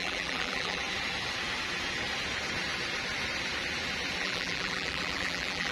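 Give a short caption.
Sawmill saw running steadily through a large teak log, a constant noise with a high steady whine.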